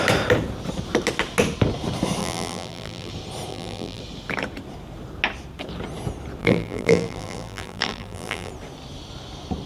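Workshop handling sounds: a series of sharp clicks and metal knocks from fork parts and tools being handled and set down. There is a quick cluster near the start and two louder knocks about six and a half seconds in.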